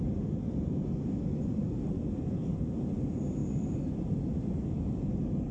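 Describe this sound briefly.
Steady low roar inside a jet airliner's passenger cabin in flight after takeoff: engine and airflow noise.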